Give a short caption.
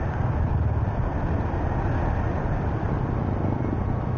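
Motor scooter riding through town traffic: steady engine and road noise mixed with wind on the action camera's microphone.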